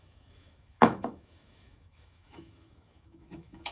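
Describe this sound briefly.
Cast-iron seat-hinge parts of a New Victor desk knocking and clinking against each other as they are worked apart by hand.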